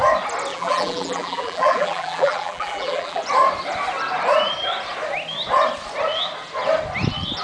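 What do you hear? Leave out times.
Dogs barking and yipping without a break in an overlapping chorus.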